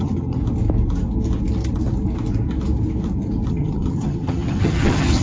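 Light, irregular pattering of falling wet snow over a steady low rumble, with a brief hiss about four and a half seconds in.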